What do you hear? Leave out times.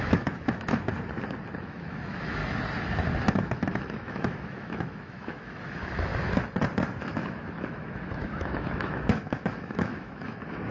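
Fireworks display: aerial shells bursting in a dense barrage of sharp bangs at irregular intervals, several close together at times, over a continuous rumble of launches and bursts.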